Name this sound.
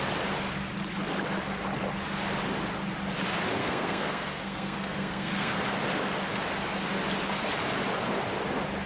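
waves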